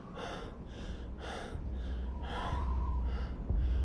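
Quick, heavy human breaths, about two a second in a steady rhythm, over a low bass drone that swells louder in the second half.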